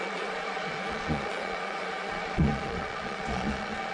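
Handling knocks from refitting an RC boat's freshly greased drive shaft and setting parts down on a workbench: a few light knocks and one sharper thump about two and a half seconds in, over a steady hum.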